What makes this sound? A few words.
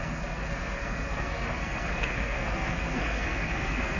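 diesel locomotive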